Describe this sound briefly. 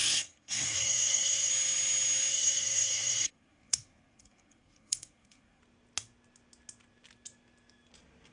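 Cordless drill with a twist bit boring through a dark cast disc: a few short trigger pulls.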